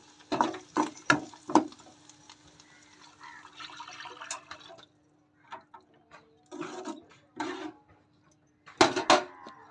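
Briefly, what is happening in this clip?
Metal spoon scraping and knocking against an aluminium kadai while stirring fried peanuts, chickpeas, onion and green chillies, over a light sizzle.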